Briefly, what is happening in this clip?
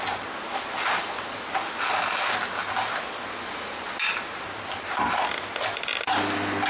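A small metal utensil scraping and scooping seeds out of a hollowed squash.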